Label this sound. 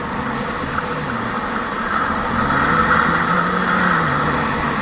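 snow sliding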